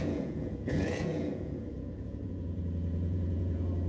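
Toyota 1UZ V8 running through a side-exit exhaust with stainless tips: blipped twice in quick succession, near the start and again about a second in, then settling back to a steady idle.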